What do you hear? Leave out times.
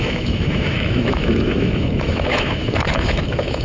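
Mountain bike descending a rocky dirt trail: steady tyre and rushing noise with frequent sharp knocks and rattles as the bike runs over rocks and drops.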